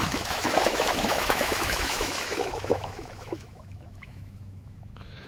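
Water trickling and splashing, which fades away about two and a half to three and a half seconds in.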